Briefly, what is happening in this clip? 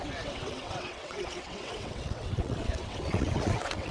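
Gusty wind buffeting the microphone in low, surging rumbles, with faint voices underneath.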